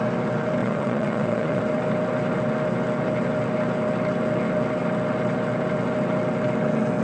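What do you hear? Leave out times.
Metal lathe running steadily under power, its motor and drive giving a constant hum with a few steady tones, while single-point threading passes are taken.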